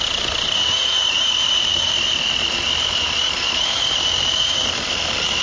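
Taranzy battery-powered mini chainsaw running at full speed with its chain cutting through a log about 3 inches thick. It makes a steady high-pitched whine over the rasp of chain on wood, and it powers through the cut.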